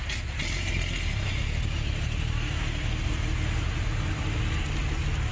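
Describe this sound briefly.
Heavy diesel ten-wheeler truck engines running with a deep, steady rumble as decorated trucks pull away in the rain.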